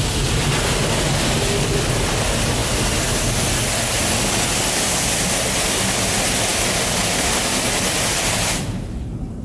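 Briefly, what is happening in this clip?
High-pressure water jets of a touchless car wash spraying over a cargo van, heard from inside the van as a steady rushing hiss.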